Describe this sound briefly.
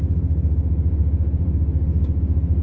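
Interior of a British Rail Class 170 Turbostar diesel multiple unit on the move: the steady low rumble of its underfloor diesel engines and running gear, with a few faint ticks.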